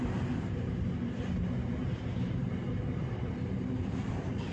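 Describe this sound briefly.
Container freight train's wagons rolling past.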